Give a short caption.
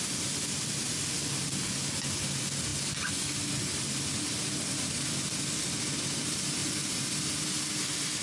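Thin-sliced beef brisket frying on a hot griddle pan.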